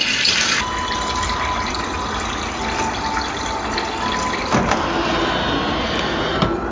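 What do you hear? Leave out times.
Water-purifier dispenser running a thin stream of water into a stainless steel measuring jug.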